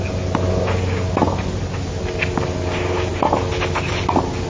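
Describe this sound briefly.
Tennis ball being struck by rackets and bouncing on the clay court during play.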